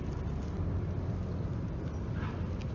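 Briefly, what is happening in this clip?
Steady low rumble of road traffic in the background.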